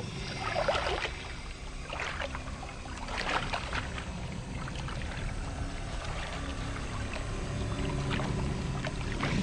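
Water splashing and sloshing in irregular short bursts over a low steady rumble, as of an animal moving through the water.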